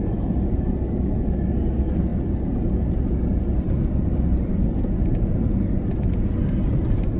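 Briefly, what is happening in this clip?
Steady low rumble of a four-wheel drive's engine and tyres as it crawls over the loose rocks of a dry river crossing, heard from inside the cabin.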